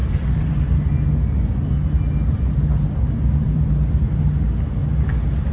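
Steady low mechanical hum and rumble with a droning tone, unchanging throughout, and a few faint ticks.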